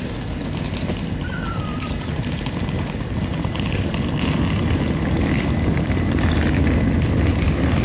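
Southern Class 377 Electrostar electric train pulling into the platform, its running rumble growing steadily louder as it draws near, with light crackling and clicks and a short high squeal about a second in.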